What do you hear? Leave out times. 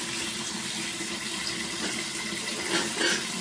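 Water running from a wall tap and splashing into a partly filled plastic tub, with a few sharp clinks and knocks of a metal pot being handled.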